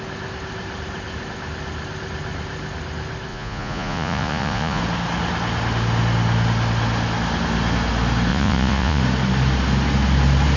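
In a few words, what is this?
diesel train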